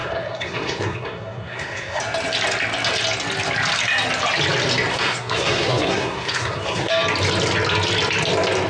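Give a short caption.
Kitchen tap running into a steel sink while dishes are washed, with frequent clinks of steel plates and utensils.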